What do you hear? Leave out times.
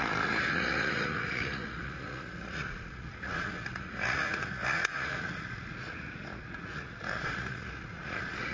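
Can-Am DS450 quad's single-cylinder four-stroke engine idling steadily, with other quads' engines idling around it.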